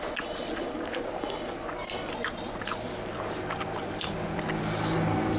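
Close-miked eating: chewing with sharp, wet mouth clicks at irregular intervals as rice and mutton curry are mixed and eaten by hand. A low hummed voice comes in near the end.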